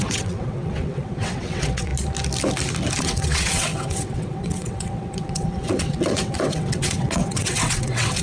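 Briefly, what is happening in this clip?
Baking paper rustling and crinkling as the baked biscotti logs are slid on it from a baking tray onto a wooden board.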